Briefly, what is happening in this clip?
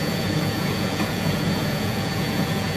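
Steady whir and rushing air of the electric blowers on a soldering rework bench, with a few faint, constant thin whines on top.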